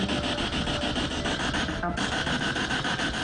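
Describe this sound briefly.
A P-SB7 spirit box scanning radio stations: continuous loud static hiss, finely chopped as the receiver sweeps, with a couple of sharper pops.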